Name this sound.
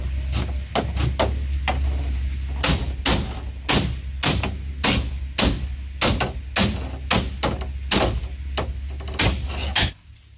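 hand tool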